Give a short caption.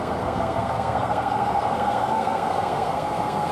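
Diesel engine of a heritage double-decker bus working as it pulls along the street, its pitch stepping up and down with gear changes, with other traffic passing.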